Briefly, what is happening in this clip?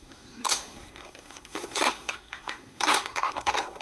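Handling noise: a string of irregular clicks and rustles from hands moving over plastic and bedding.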